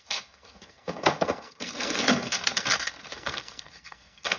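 Metal tools and odds and ends clattering and rustling as a hand rummages through a steel toolbox drawer: a quick run of clinks and knocks, busiest through the middle.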